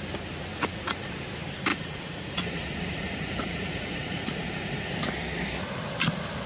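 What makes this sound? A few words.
knocking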